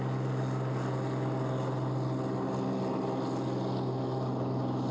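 Floatplane's propeller engine running at high power on its takeoff run across the water: a loud, steady drone that holds one pitch.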